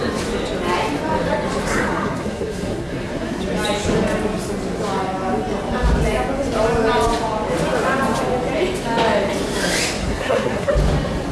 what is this
Soundscapes > Indoors
People, Voices, Laughs - Biennale Exhibition Venice 2025
People chatting and laughing. You can hear voices of them like in a crowd Sound recorded while visiting Biennale Exhibition in Venice in 2025 Audio Recorder: Zoom H1essential
people, biennale, chatting, crowd, museum, field-recording, talking, voices, exhibition, venice